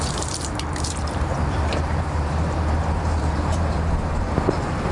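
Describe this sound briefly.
Water from a garden hose running into a truck's DEF tank in place of diesel exhaust fluid.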